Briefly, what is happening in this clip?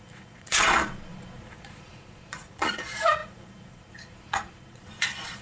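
Small metal flashlight parts being handled and fitted together: scattered clicks and light metallic clinks.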